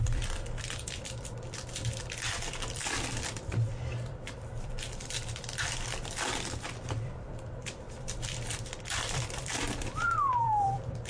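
Foil trading-card pack wrappers crinkling and tearing as packs are ripped open and crumpled by hand, in irregular rustles with louder bursts every few seconds. A short falling tone sounds near the end.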